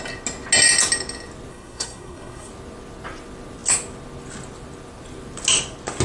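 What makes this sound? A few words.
tableware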